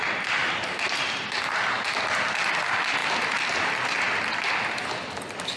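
Crowd applauding and cheering between points, in swells, dying down toward the end. Near the end come the first sharp clicks of a celluloid table tennis ball off bat and table as a rally starts.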